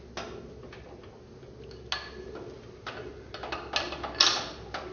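Clicks and metal clanks from a hydraulic bottle-jack mower lift and its steel scissor frame as the jack valve is released and the riding mower is lowered, with the loudest, sharpest clank about four and a half seconds in.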